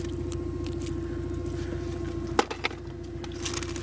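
Car engine idling, heard inside the cabin as a steady low rumble with a constant hum. There are a few sharp clicks a little past halfway and near the end.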